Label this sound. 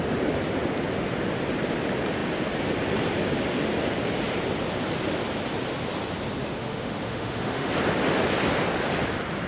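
ocean waves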